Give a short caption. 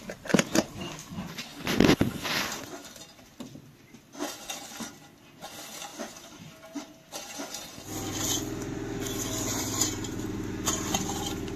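Embers in an oven being poked and raked with a rod: scattered scrapes, clinks and crackles.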